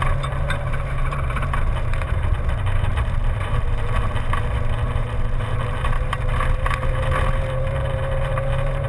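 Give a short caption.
Simca 1000 rally car at speed on a special stage: a steady engine drone with a faint whine that slowly rises and falls, under constant rattling and wind and road noise.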